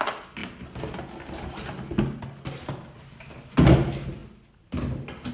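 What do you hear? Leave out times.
Cardboard packaging being handled: boxes slid out of a carton and set down on a wooden tabletop, with scraping, rustling and irregular knocks.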